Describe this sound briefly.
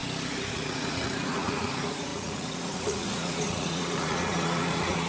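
Handheld hair dryer running steadily at close range, a continuous rush of blown air over a low motor hum.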